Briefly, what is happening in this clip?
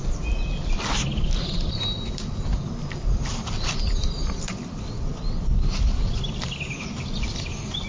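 Sharp, separate clinks and taps of a knife against a metal skewer and wooden chopping board as grilled chicken is pushed off the skewer, with birds chirping in the background.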